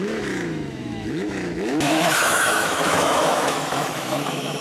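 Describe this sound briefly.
Rally car engines revving hard, the pitch climbing and dropping sharply again and again through gear changes and lifts.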